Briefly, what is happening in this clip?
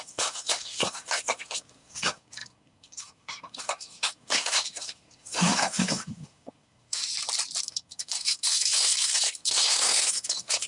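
Plastic wrapping on trading-card packs crinkling and tearing as the box and packs are opened by hand. The bursts are irregular.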